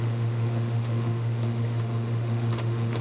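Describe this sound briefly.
Steady, loud low mechanical hum.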